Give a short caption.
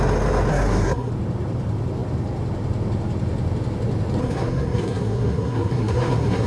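Fire truck engines running. One truck grows steadily louder as it pulls up close.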